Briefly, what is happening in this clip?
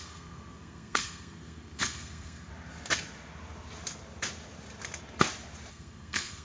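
Weeds and grass stems slashed by a hand-swung blade.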